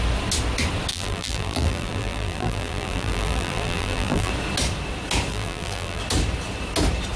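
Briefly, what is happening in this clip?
Chinese cleaver chopping marinated goose heads on a thick wooden chopping block.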